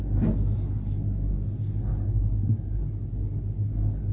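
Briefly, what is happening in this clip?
Low steady rumble and hum inside a moving gondola cabin travelling on its cable.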